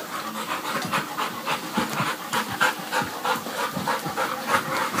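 A dog panting quickly and steadily, about four breaths a second, tired from play.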